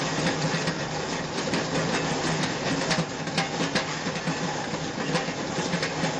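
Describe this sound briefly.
Stainless-steel potato peeling machine running: a steady motor hum under a constant loud rattle of potatoes tumbling and knocking against the drum, with many sharp knocks, and water running into the drum.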